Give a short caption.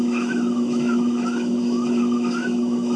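Home exercise machine running under steady use.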